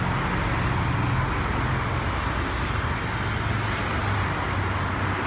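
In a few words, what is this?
engine noise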